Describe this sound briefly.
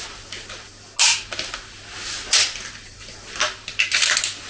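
Many sharp metal clacks and snaps at irregular intervals, some ringing briefly, with a few short bursts of scraping and rattling: steel hand tools and a long lever worked against the valve springs of a Volvo D67C diesel engine's cylinder head.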